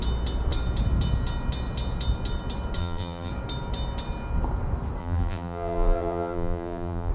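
Railroad grade-crossing warning bells ring rapidly, about four strikes a second, while the crossing gates lower, then stop about four and a half seconds in. About five and a half seconds in, a train horn sounds briefly over a low background rumble.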